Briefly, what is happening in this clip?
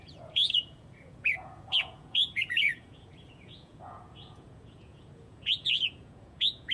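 Red-whiskered bulbul calling the flock.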